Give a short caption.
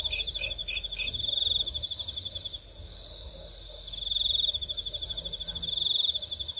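Night insects calling together.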